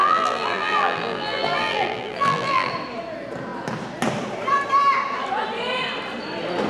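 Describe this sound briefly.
Basketball dribbled and bouncing on a hardwood gym floor among players' running feet, under indistinct shouting and chatter from players and spectators, echoing in the gymnasium.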